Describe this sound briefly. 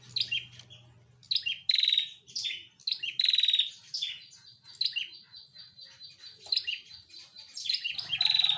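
Female prinia (prenjak) calling: sharp, high chirps in quick bursts of two to four, with short pauses between, over and over.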